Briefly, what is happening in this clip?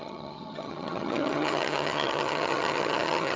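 Two household sewing machines sewing fabric in turn. First a Singer Stylist 7258 speeds up and stitches fast, sounding really loud, as if the bobbin underneath is shaking.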